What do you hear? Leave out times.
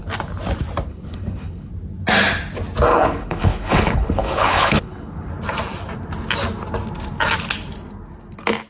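Clicks and knocks of objects being handled on a desk.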